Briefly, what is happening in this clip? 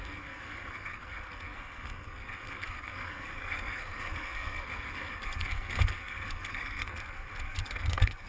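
Mountain bike descending a loose gravel road: tyres crunching and the bike rattling over stones, with heavy wind rumble on the microphone.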